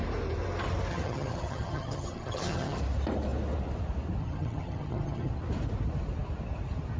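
Large factory fire burning, heard as a steady low rumble with several sharp cracks and pops. The two loudest cracks come about two and three seconds in.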